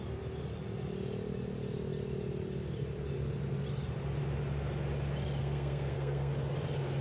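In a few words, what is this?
diesel locomotive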